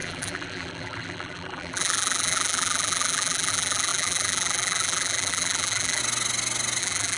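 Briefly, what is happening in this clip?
Logan 10-inch metal lathe running and turning down a brass rod.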